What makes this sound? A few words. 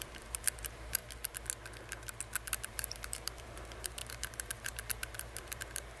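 tongue ring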